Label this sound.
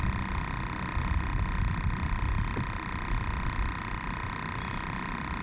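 wind noise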